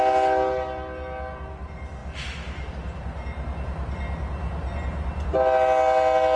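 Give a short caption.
Freight locomotive's Nathan K-series multi-chime air horn sounding the grade-crossing pattern of long, long, short, long.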